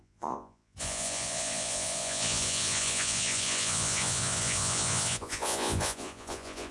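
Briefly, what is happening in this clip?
A handheld shower head spraying water onto a dog in a shower stall, in two long stretches of steady spray with a quieter stretch between them.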